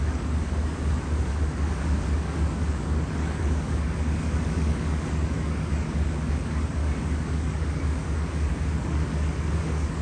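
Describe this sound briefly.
A boat's engine running with a steady low, throbbing drone, under the rush of wind and churning water from the wake.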